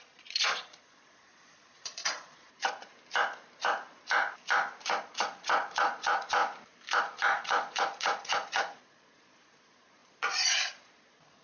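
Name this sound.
knife chopping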